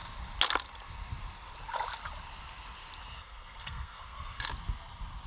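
Wading and sloshing in shallow muddy water while snails are picked out by hand, with four short sharp splashes, the loudest under half a second in.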